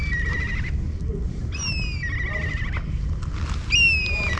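A bird calling twice, each call a high whistle sliding down into a warbling trill, over a steady low rumble.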